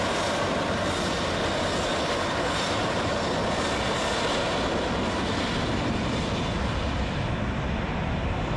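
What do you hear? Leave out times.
Boeing 737's twin turbofan jet engines spooling up for the takeoff roll.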